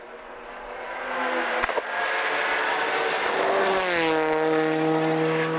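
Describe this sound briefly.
Skoda Octavia WRC rally car's turbocharged four-cylinder engine under hard throttle, approaching and passing at speed.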